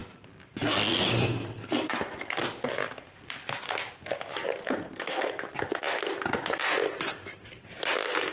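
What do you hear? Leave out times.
Long latex modelling balloon twisted and squeezed by hand.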